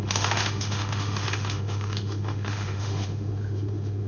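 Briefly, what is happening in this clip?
Plastic bag of grated cheese crinkling in several short bursts as it is handled and cheese is sprinkled over mussels on a baking tray, over a steady low hum.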